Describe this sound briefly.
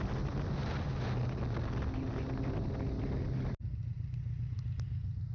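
Motorcycle engine running under way in a road tunnel, with heavy wind noise on the microphone.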